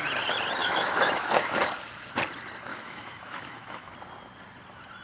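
Electric RC truck racing on a dirt track: the motor's high whine rises and falls as it throttles on and off over the sound of the tyres on dirt. A sharp knock comes about two and a half seconds in, then the truck grows quieter.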